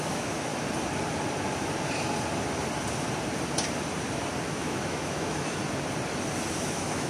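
Steady rushing background noise of a factory floor, machinery and ventilation, with one sharp click about three and a half seconds in.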